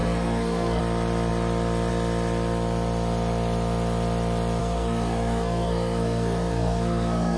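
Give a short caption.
King Canada Flex Air 20-gallon oil-lubricated air compressor running steadily through its break-in run. The pump runs unloaded with the tank valve and bottom drain open, so its air blows straight out instead of building pressure.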